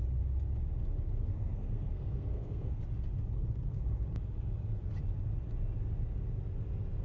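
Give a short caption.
Car driving steadily over a paving-block road: a constant low rumble of the engine and tyres on the blocks.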